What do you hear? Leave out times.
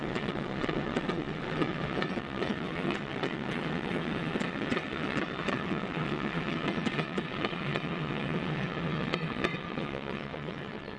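A vintage train passing: a small steam tank locomotive and its old carriages rolling by, with wheels clattering rhythmically over the rail joints.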